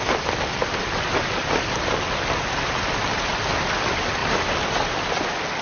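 Steady patter of falling water: many small drops and splashes over an even hiss.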